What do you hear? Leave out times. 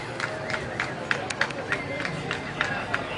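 A horse's hoofbeats as it canters on a sand arena after its last jump, over indistinct background chatter from spectators.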